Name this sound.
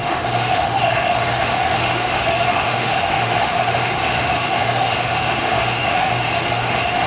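applause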